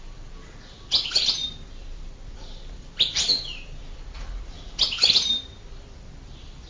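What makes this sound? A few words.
goldfinch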